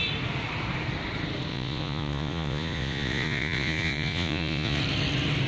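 Steady motor-vehicle traffic noise with a low engine hum that swells about halfway through as one engine draws nearer. A brief high tone sounds right at the start.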